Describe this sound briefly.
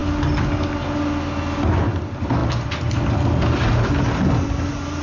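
PakMor rear-loading garbage truck running in place with a steady whine over the engine's rumble.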